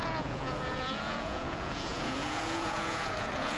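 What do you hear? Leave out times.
BMW E90 335i's single-turbo N54 inline-six revving hard up and down while the car drifts, with tyres squealing and skidding.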